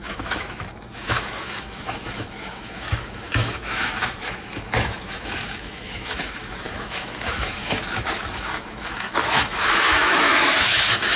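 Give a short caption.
Cardboard shipping box being handled and opened by hand: scattered taps, scrapes and rustles of cardboard.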